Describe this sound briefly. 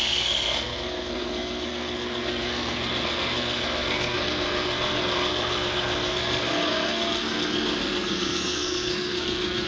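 MotionCat CNC wood lathe running as it turns a wooden spindle.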